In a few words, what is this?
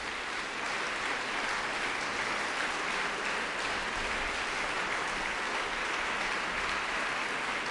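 audience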